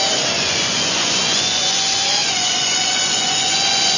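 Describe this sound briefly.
GEPRC CinePro 4K cinewhoop's brushless motors and propellers whining in flight, heard through the onboard camera's microphone over a steady hiss. The pitch shifts with the throttle.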